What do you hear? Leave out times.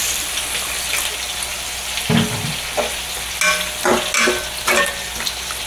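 Onion-tomato masala sizzling in an enamel pot as a spoon stirs it.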